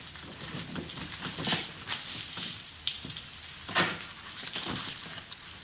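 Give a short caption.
Hands rummaging among the parts around a snowmobile's carburetors: irregular rustling and scraping with scattered light clicks of small parts being handled.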